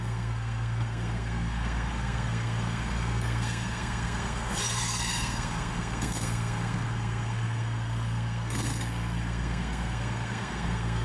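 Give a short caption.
CrossCountry Class 221 Super Voyager diesel multiple unit pulling into the platform and standing, its underfloor diesel engines running with a steady low hum. About seven short, sharp, high-pitched bursts of brake noise come through over the hum.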